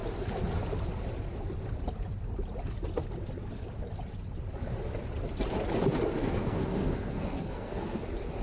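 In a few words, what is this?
waves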